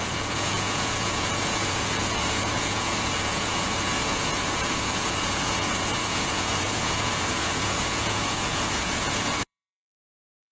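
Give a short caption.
Ultrasonic tank with immersion transducers running: a steady hiss from the driven water with a low hum and a faint steady whine.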